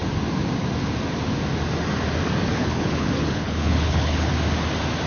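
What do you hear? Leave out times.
Large ocean waves breaking, a steady rushing noise, with wind on the microphone.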